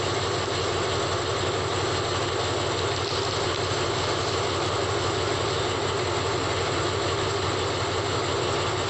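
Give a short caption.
Steady railway-station ambience at night: a low, even mechanical hum under a constant hiss.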